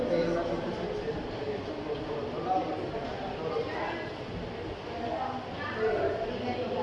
Cl., Medellín, Antioquia, Colombia - Hospital
Información Geoespacial
(latitud: 6.261213, longitud: -75.564943)
IPS Universitaria
Descripción
Sonido Tónico: gente hablando y bulla en general
Señal Sonora: pitido indicador
Micrófono dinámico (celular)
Altura: 6,23 cm
Duración: 3:00
Luis Miguel Henao
Daniel Zuluaga